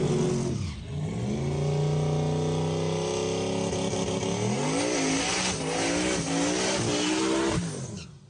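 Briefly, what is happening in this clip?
Drag race cars' engines at full throttle, pitch climbing, dropping at a gear change and climbing again. This happens in two passes.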